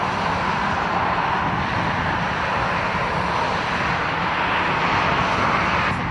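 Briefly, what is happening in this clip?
Jet engines of an Airbus airliner running, heard at a distance.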